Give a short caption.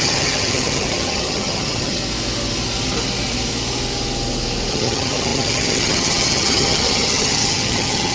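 Kubota U30 mini excavator's diesel engine running steadily while the hydraulics work the boom and arm.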